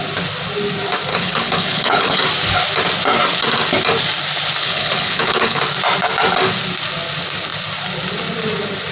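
Chopped onions and masala frying on a low flame in a non-stick kadhai, sizzling steadily, with a steel ladle scraping and stirring through them in a run of strokes from about a half to six and a half seconds in; after that only the gentle sizzle goes on.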